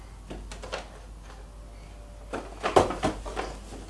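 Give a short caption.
Cardboard Kinder Surprise egg boxes handled and set down on a table: a few short knocks and rustles.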